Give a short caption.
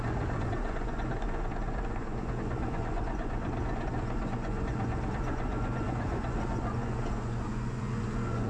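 Caterpillar 953C track loader's diesel engine running steadily, its exhaust coming through a broken muffler.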